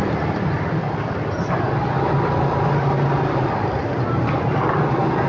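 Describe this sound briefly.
Motorcycle engine running at low speed with a steady low hum, with the general noise of a busy street market around it.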